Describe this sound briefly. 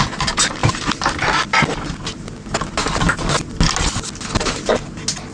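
Scattered clicks, taps and light scrapes of metal and plastic parts being handled as a Mac mini's logic board is slid back into its aluminium case.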